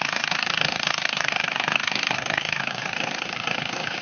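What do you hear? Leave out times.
Cub Cadet snowblower engine running steadily under load while clearing snow.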